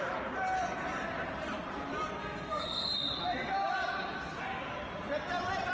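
Many overlapping voices of spectators and coaches talking and calling out in a large echoing gym, with no single voice clear. A short high whistle-like tone sounds about three seconds in.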